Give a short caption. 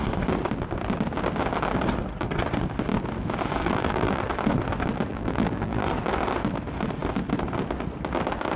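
Fireworks display: a dense, continuous barrage of rapid bangs and crackling reports.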